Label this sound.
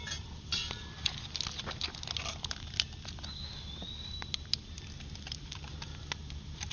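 packaging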